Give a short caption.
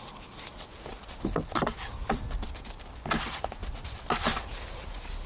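Hands working pizza dough on a floured wooden chopping board: soft pats and rubbing.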